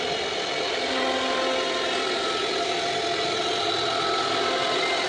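CNC router spindle running a wide surfacing cutter across a wooden door panel, planing it flat. A steady machine whine with several held tones sits over the noise of the cut, and a further tone joins about half a second in.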